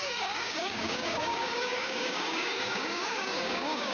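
Several 1/8-scale off-road nitro buggies racing at once, their small two-stroke glow engines whining and constantly rising and falling in pitch as they rev up and ease off.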